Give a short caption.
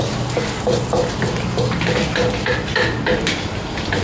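Wooden spatula stirring and scraping minced garlic around a wok, over a faint sizzle of garlic sautéing in melted butter.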